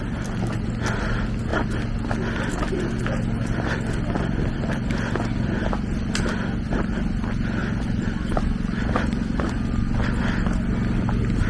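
Footsteps on a gravel and stone path, a step roughly every half second to second at walking pace, over a steady low hum.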